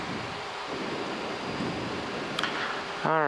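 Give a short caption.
Steady, low-level in-flight cockpit noise of a Cessna CitationJet CJ1 descending on approach.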